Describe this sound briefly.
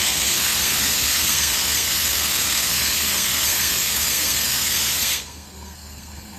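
Steam locomotive venting steam at its front end.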